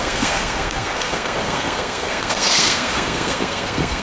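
Wind buffeting the microphone outdoors: a steady hiss with an uneven low rumble, and one short louder hiss about two and a half seconds in.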